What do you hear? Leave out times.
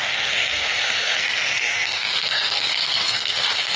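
Thin potato slices frying in a shallow metal pan, sizzling steadily.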